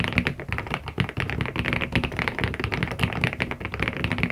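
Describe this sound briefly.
Fast, continuous typing on a mechanical keyboard: a dense, unbroken stream of key clacks.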